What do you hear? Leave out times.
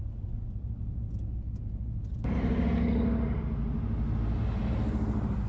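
A pickup truck's engine running steadily at cruise, heard from on board.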